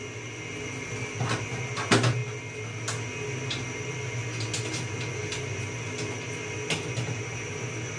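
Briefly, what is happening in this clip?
Plastic clicks, knocks and snaps from the casing and front panel of a split-type air-conditioner indoor unit being handled and pried apart, scattered and irregular over a steady low hum.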